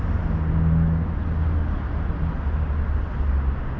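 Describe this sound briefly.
Low, steady rumble and hum of a freight train, heard from aboard one of its cars.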